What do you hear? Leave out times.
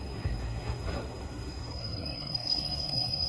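A JR 115-series electric multiple-unit train runs past through the station with a steady low rumble and hum.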